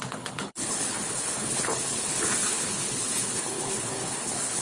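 Ping pong ball bouncing on a hard surface: a quick run of about eight light, evenly spaced clicks in under a second that stops abruptly, followed by a steady hiss.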